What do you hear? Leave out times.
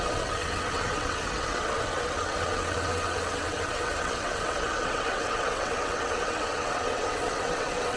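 Handheld electric hair dryer running steadily, a rush of blown air with a steady whine from its motor and fan.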